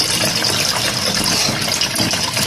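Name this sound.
water tap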